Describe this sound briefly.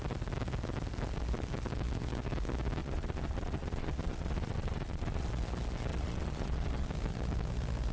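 Abstract sound-design soundtrack of an experimental film: a dense, loud, low rumbling noise.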